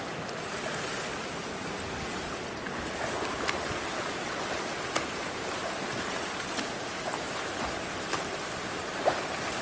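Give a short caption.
Pool water splashing and churning from a swimmer doing butterfly strokes, a steady wash of water with small splashes.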